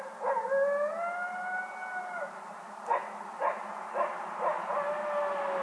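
Coyote howling. It gives two short yips, then a long howl that rises and holds for about two seconds, then four more sharp yips, then another long howl that slowly falls.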